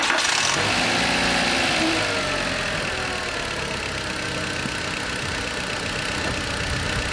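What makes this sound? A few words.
car engine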